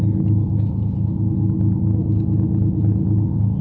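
Party boat's engine running steadily: a low hum with a throb that pulses about two to three times a second.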